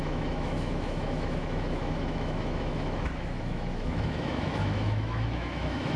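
Articulated city bus's diesel engine and drivetrain heard from inside the passenger cabin while the bus is under way: a steady low drone that swells about four and a half seconds in, then changes pitch near the end.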